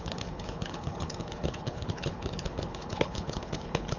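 Quick, irregular fingertip and fingernail tapping and clicking on a paperback book's cover, over a steady low hum.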